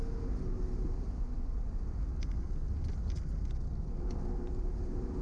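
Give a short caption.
Porsche at speed on a race track, heard from inside the cabin: a steady low rumble of engine, tyres and wind.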